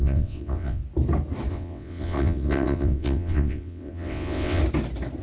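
Irregular clicks, knocks and scraping of metal parts as a gear lever extension is twisted by hand onto a VW Kombi's gear shift lever, its thread not catching.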